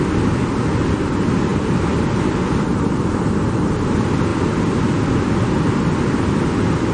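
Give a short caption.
Steady, loud rush of the Iguaçu Falls: large volumes of water pouring over the cliffs and crashing into the gorge below.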